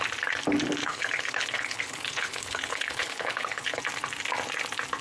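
Cumin seeds spluttering in hot oil: a dense, irregular crackle of small pops over a sizzle. The seeds have crackled, the sign the oil is hot and the tempering is ready for the garlic and onion.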